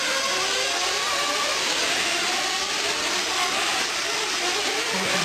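Several 1/8-scale nitro truggies' small two-stroke glow engines racing around the track together, their high buzzing whines overlapping and rising and falling as they rev and ease off.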